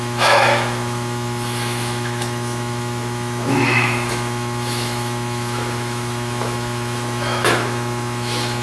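Steady electrical mains hum, with a few brief soft noises about half a second in and again around four seconds, and a short sharp click near the end.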